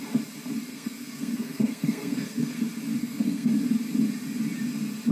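Low, steady rumbling noise with scattered soft clicks and knocks, heard through a TV speaker as an old home-video soundtrack plays back.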